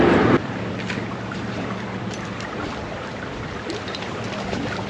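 A loud rushing noise cuts off abruptly about half a second in, leaving a quieter steady outdoor background with a faint low hum.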